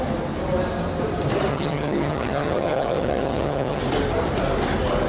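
Railway station booking-hall ambience: a steady background hum with faint chatter of passers-by and a few light knocks.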